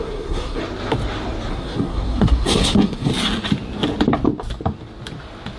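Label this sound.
puppy claws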